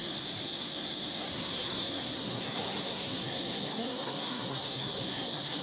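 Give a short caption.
Steady high-pitched drone of an insect chorus.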